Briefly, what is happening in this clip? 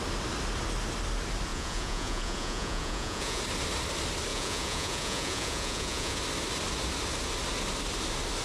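A nearby waterfall pouring over rock ledges into the pool, a steady rushing hiss with a deep rumble underneath.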